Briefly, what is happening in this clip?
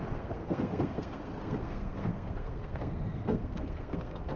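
Water lapping and slapping irregularly against the hull of a small fishing boat, with wind buffeting the microphone.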